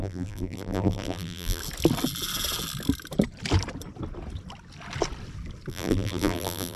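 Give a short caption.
Small waves slapping and knocking irregularly against the hull of a drifting jet ski, with patches of splashy hiss.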